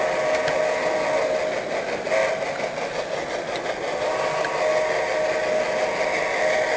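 Model train running along the layout track, heard from the train itself: a steady mechanical hum with a constant whine.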